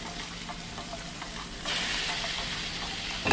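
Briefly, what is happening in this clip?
Saltfish, seasonings and freshly added ackee frying in oil in a pot, with light clicks of stirring.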